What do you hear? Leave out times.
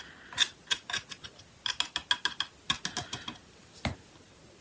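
A stick scraping and tapping in a small jar of chalk paste and dabbing the paste onto a silkscreen: a run of quick small clicks and scrapes.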